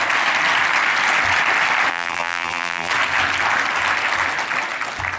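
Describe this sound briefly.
Audience applauding in a hall.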